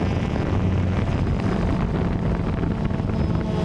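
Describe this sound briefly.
Motors and propellers of a DJI Phantom 2 quadcopter, heard from its onboard camera: a steady, loud multi-tone buzzing whine.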